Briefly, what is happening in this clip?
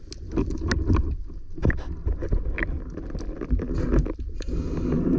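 Water sloshing and rumbling around an underwater camera near the sea surface, with many scattered sharp clicks and knocks.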